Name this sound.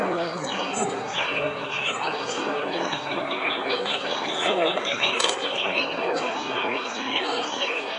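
chirping chorus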